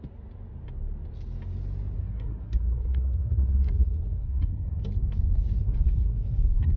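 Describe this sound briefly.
Car heard from inside the cabin.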